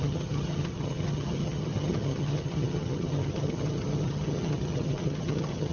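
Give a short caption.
Rail-converted Land Rover's engine running steadily as it travels along narrow-gauge track, heard from inside its cab as a continuous low rumble.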